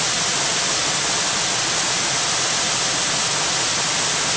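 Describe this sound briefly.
Steady, even hiss of static from a wildlife camera's microphone, strongest in the high treble, with no calls or other events.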